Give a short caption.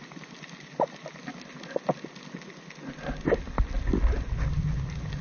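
Underwater sound picked up by an action camera on a pole: a steady faint crackle dotted with scattered sharp clicks, with a few low muffled thumps from water moving against the camera as it is handled.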